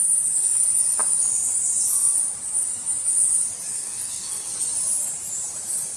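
Insects chirring in a steady, high-pitched chorus that wavers slightly, with a faint click about a second in.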